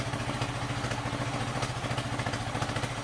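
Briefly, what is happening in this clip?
Large 42-inch band sawmill ripping a teak log on its carriage: a steady machine hum with the blade's noise through the wood.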